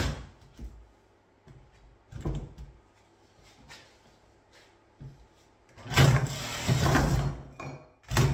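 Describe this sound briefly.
Makita cordless jigsaw cutting through a laminate kitchen worktop.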